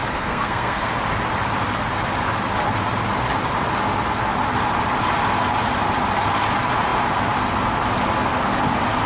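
Steady rain falling on a city street, mixed with the continuous hiss of traffic on wet roads, growing a little louder in the second half.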